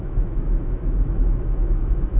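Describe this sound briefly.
Low road and engine rumble inside a moving car's cabin.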